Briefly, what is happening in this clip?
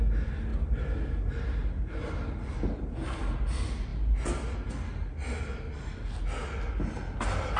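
Hard, gasping breathing of an athlete catching his breath between sets of chest-to-bar pull-ups.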